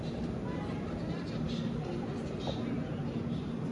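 Steady low rumble and hum of a passenger train standing at the platform.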